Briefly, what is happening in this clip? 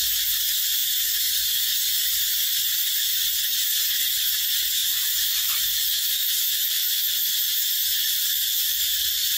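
Steady high-pitched chorus of insects, an unbroken hiss-like drone that does not change in level.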